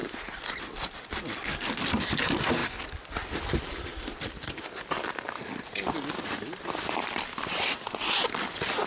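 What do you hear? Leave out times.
Rubber-gloved hands handling frozen fish and gillnet on a wooden table on the ice: crinkling, crunching handling noise with scattered knocks.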